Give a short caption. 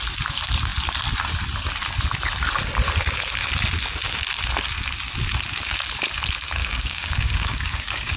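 Bacon and eggs sizzling in a small frying pan over a wood campfire, a steady hiss scattered with little crackles.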